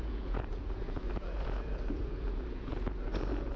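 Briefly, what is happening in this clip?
Wind rumbling and buffeting on the microphone during travel along the open route.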